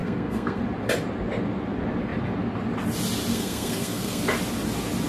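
Raw ground beef sizzling as it goes into a hot, greased cast iron skillet, the hiss starting suddenly about two and a half seconds in and holding steady. A few light clicks of handling come before it.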